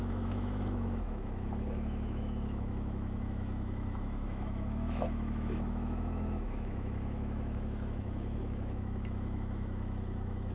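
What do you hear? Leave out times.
Triumph Tiger motorcycle's three-cylinder engine running steadily at low revs while the bike is ridden slowly, its note rising slightly a couple of times.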